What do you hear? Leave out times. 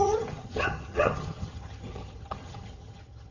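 Small dogs barking in quick, high-pitched barks.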